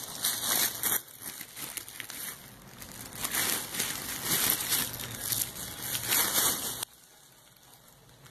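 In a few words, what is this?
foil balloon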